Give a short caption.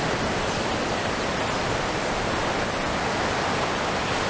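Ocean surf breaking.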